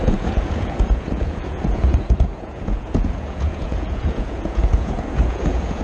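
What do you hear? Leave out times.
Rumbling clatter of an HO scale model train carrying a small camera as it rolls along the track, with irregular knocks as the wheels cross rail joints and turnouts.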